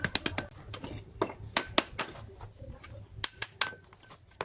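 Steel bricklaying trowel tapping red clay bricks down into wet mortar: irregular clusters of sharp clinks, a few of them ringing briefly.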